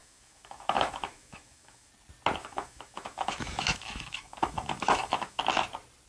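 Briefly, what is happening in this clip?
A dog biting and crushing a plastic water bottle.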